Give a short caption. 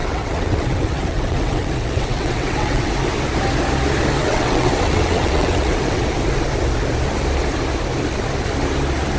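Small Atlantic waves breaking and washing up a sandy shore in a steady rush of surf.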